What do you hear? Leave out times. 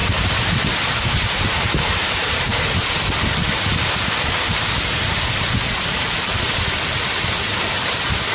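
Waterfall pouring down a sheer andesite rock face into a pool, a steady rushing hiss, heard close behind the falling water with drops of spray falling into the pool all around.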